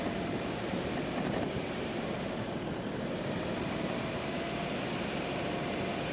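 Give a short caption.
A car driving along a country lane: a steady drone of engine and tyre noise on the road, with a faint humming engine note that wavers slightly.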